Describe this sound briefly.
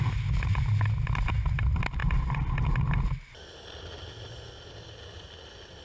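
Dual-motor electric longboard rolling, with steady wheel and wind noise and a faint high motor whine.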